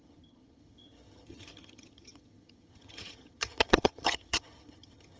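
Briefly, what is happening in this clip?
Plastic parts bag crinkling and rustling as hands handle it.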